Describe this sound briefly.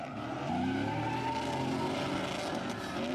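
Two pickup trucks doing tandem burnout donuts: engines revving up and down over and over, with the spinning rear tyres squealing and skidding on the asphalt.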